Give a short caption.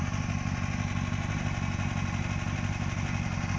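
2006 Kawasaki ZX-6R 636's inline-four engine idling steadily through a Yoshimura RS-5 slip-on exhaust.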